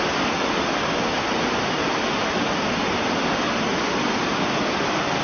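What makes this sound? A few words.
waterfall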